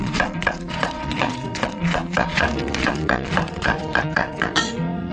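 Small cleaver chopping brown beech (shimeji) mushrooms on a wooden cutting board: quick knocks about three a second that stop shortly before the end.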